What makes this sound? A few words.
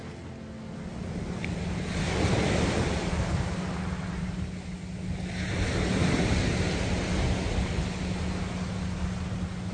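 ocean waves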